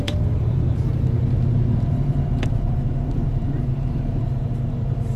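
Rail replacement bus driving, heard from inside the cabin: a steady low drone of engine and road noise, with two sharp clicks about two and a half seconds apart.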